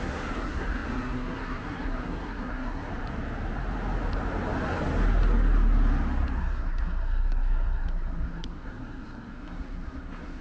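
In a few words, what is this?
car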